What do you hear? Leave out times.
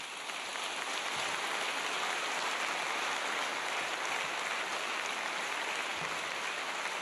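Large audience applauding, a dense, steady clapping that starts at once and holds for the whole time.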